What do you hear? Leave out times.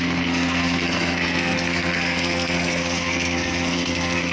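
Steady machine hum with several fixed pitches over a wash of water noise, heard with the microphone under the water of a biofloc fish tank: the tank's aeration pump running.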